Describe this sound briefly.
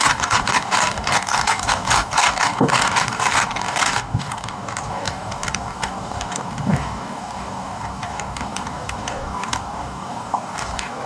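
A plastic 3x3 speedcube being turned by hand.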